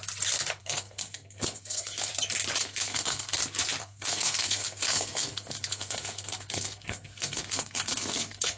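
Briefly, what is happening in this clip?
Plastic wrapping on a pack of LEGO City road plates crinkling and crackling as it is handled and peeled open by hand.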